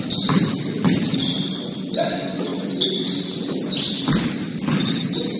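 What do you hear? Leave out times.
Basketball shoes squeaking on the court: many short, high squeaks coming and going as players cut and stop, with a few thumps of the ball or feet in between.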